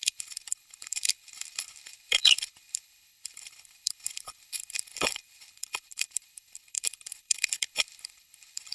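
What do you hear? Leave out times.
Laptop parts being fitted back into the chassis by hand: faint clicks and scrapes throughout.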